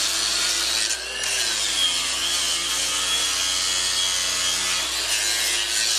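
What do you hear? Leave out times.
Cordless angle grinder with a yellow sanding disc grinding down a horse's hoof. The motor whine wavers up and down in pitch as the disc is pressed onto and eased off the hoof, over a steady rasping of horn being abraded.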